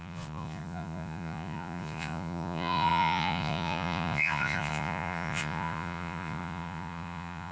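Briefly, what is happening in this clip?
People's voices outdoors.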